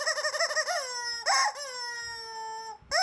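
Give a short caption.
Yellow rubber chicken squeeze toy squawking as a hand squeezes it again and again: runs of quick, short squeaks mixed with long, drawn-out squawks.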